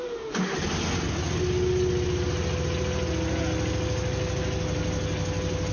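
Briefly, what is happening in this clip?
Toro Dingo TX420 compact utility loader's engine running just after start-up.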